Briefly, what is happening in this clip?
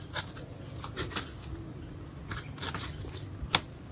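North American beaver gnawing a tree trunk with its incisors: faint, irregular scraping and crunching of teeth on wood, with a few sharper clicks.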